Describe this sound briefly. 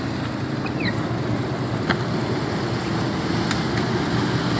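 Boat engines running steadily in a low drone as the vessels pass close by.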